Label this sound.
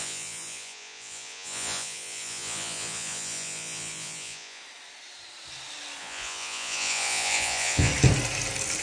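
angle grinder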